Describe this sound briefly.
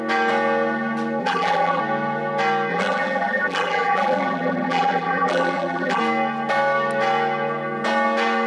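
Church bells ringing from the tower, calling to the 11 o'clock high mass.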